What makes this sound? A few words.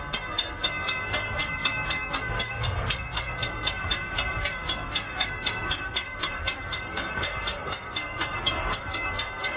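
train whistle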